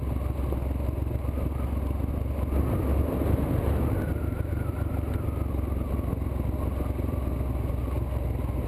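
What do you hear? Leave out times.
Trail motorbike's engine running while riding a gravel dirt road, its pitch rising and falling repeatedly with the throttle over a steady low rumble.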